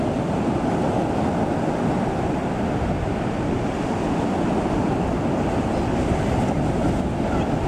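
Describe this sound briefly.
Small ocean waves breaking and surf washing over the shallows, a steady rush of water.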